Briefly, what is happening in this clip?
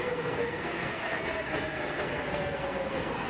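R143 subway train pulling into the station and braking: a steady rumble of wheels on rail, with an electric whine that falls in pitch as the train slows.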